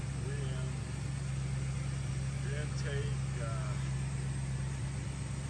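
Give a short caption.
Rebuilt 318 small-block V8 of a 1972 Dodge Charger idling steadily and evenly; the engine runs really good.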